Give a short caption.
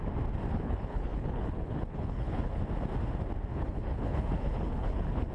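Steady rush of wind and road noise from an open-top convertible cruising at highway speed, heaviest in the low end.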